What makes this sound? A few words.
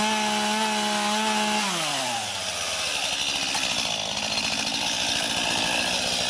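chainsaw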